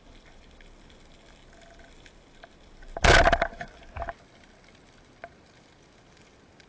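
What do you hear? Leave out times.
Underwater ambience.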